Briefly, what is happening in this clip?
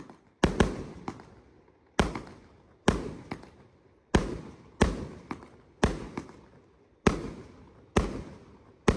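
A 144-shot compound fireworks cake with 30 mm tubes firing.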